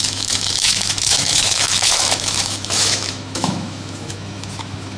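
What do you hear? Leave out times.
Foil wrapper of a trading-card pack being torn open by hand.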